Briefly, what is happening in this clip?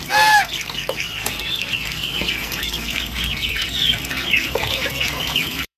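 A flock of domestic poultry calling over one another: constant high peeping and chattering.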